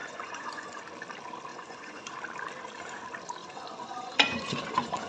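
Thick beef-and-tomato gravy bubbling and spluttering in a pot as it is stirred and fried down with a wooden spoon, its leftover water cooking off. There is one short sharp knock about four seconds in.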